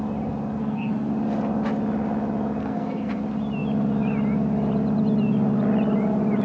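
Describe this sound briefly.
A steady engine drone at a constant pitch, with birds chirping now and then.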